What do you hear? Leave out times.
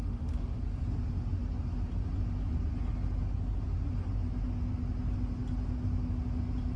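Mercedes-Benz O814 minibus's diesel engine running under way with road rumble, heard from inside the Plaxton Beaver 2 saloon.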